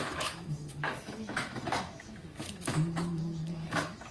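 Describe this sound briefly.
Scissors snipping and paper and tape being handled on a tabletop: scattered sharp snips and rustles.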